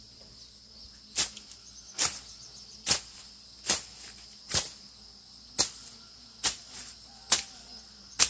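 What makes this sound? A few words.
knocking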